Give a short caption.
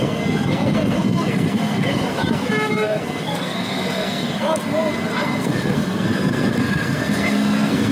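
Ambulances in convoy driving past in road traffic, sounding their horns in short toots several times.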